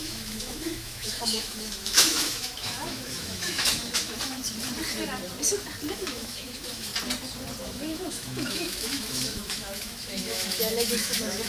Uilebomen, Den Haag, Nederland - Conversations in the library
People talking in our Central Public Library.
24 June, 17:58